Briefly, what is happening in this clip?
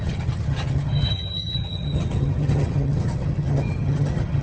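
Freight train cars rolling past.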